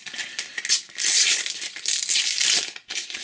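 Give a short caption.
A Panini sticker packet's wrapper crinkling and tearing as it is ripped open.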